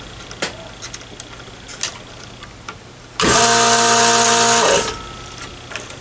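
Vacuum desoldering tool's pump motor buzzing steadily for about a second and a half, starting and stopping sharply a little under three and a half seconds in, sucking solder off a resistor lead. A few faint clicks come before it, over a low steady hum.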